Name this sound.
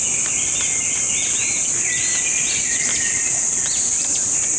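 birds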